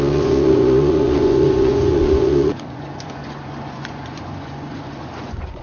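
Small boat's outboard motor running steadily under way, a constant engine hum with wind and water noise. About three seconds in the level drops sharply and the hum goes on more quietly.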